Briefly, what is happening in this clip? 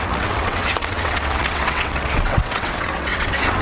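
Steady outdoor ambient noise with a low rumble, slowly growing louder.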